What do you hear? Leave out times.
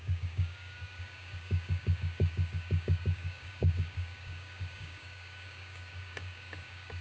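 A soft paintbrush dabbing gesso onto a textured canvas.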